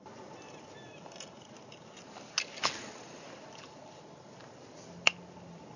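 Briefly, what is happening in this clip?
Kayak paddling on calm water: a faint steady wash of water with a few sharp clicks and splashes from the paddle and hull.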